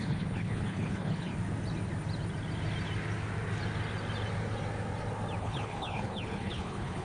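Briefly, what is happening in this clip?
Distant diesel locomotive running with a steady low drone as it creeps slowly along.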